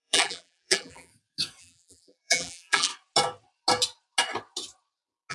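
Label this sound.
tongs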